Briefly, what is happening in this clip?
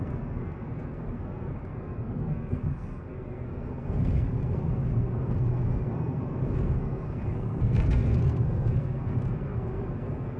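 Cabin noise of a car driving on a wet highway.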